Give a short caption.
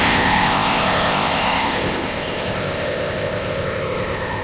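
Steady whir and hum of server-room equipment fans and cooling, with many steady tones.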